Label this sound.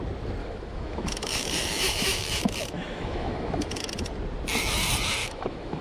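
fishing reel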